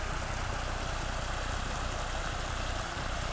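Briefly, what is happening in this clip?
Rainwater floodwater running across muddy ground in shallow sheets, a steady rushing noise with a low rumble beneath.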